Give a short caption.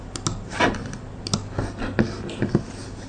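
Scattered clicks, taps and short scrapes of mouse and keyboard handling at a computer desk.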